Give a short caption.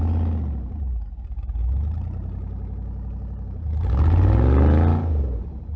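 Side-by-side UTV's engine running loudly and steadily with a constant hum as it crawls up a rock ledge.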